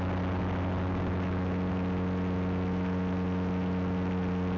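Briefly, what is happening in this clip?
A model airplane's engine and propeller, heard loud from a camera mounted on the plane, running steadily at high throttle on one even pitch.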